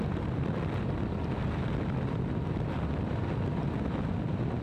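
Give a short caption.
Steady wind rush on the microphone of a motorcycle-mounted camera at road speed, over the motorcycle's engine and its tyres on wet tarmac.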